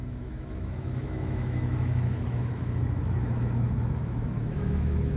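Steady low rumble of an engine running nearby, growing a little louder about a second in.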